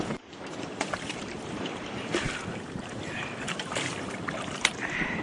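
Water splashing and lapping around a small fishing boat, with scattered sharp clicks and knocks.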